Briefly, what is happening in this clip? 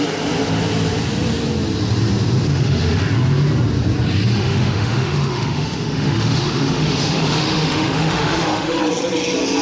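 A pack of dirt-track modified race cars' V8 engines running at speed around the oval, the engine note rising and falling as the cars lap.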